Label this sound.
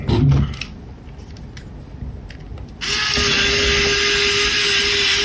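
electric screwdriver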